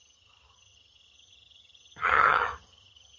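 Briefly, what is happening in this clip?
Crickets and other night insects chirping steadily.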